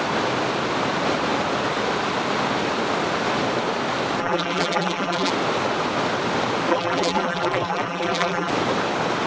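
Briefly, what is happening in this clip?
Wide, low waterfall and the rapids below it pouring over smooth tuff bedrock: a steady, even rush of water.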